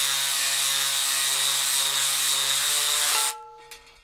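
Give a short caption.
Cordless detail sander running at steady speed with its pad against a cast iron skillet, sanding off spots of rust.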